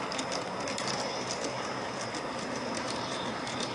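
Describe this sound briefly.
Garden-railroad model train of coal hopper cars rolling along its track, heard from on board: a steady rolling clatter of the wheels on the rails.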